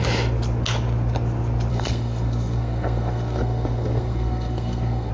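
Tarot cards being handled and drawn from the deck: a brief soft rustle, then a sharp click and a second click a little over a second later, followed by faint small ticks, over a low steady hum.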